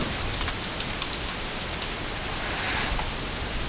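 A few faint computer keyboard and mouse clicks over a steady microphone hiss.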